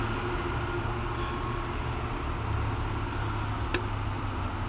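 Steady low hum of motor vehicle traffic, with a single light click about four seconds in.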